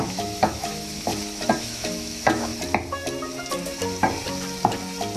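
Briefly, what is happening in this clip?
Wooden spoon stirring diced potatoes and onion in a nonstick frying pan: frequent irregular scrapes and knocks of the spoon and food against the pan over a steady sizzle of the potatoes frying gently over low heat.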